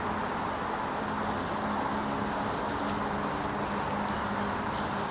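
Steady city street ambience: a low, even rumble with a faint hum in it, one sharp click just after the start, and faint light scratchy ticks through the middle.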